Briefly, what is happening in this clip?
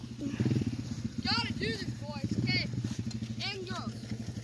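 Four-wheeler (ATV) engine running steadily, with voices talking intermittently over it.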